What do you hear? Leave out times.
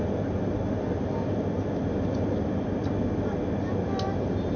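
Steady hum and hiss inside a stationary E3-series Komachi Shinkansen passenger car, the train's onboard equipment running while it stands still.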